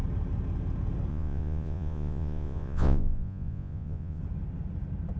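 Steady low rumble of an idling truck engine, with one loud thump about three seconds in.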